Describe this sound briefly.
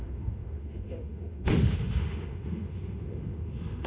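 Fireworks display.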